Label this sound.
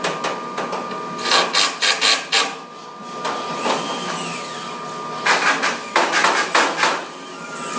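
power driver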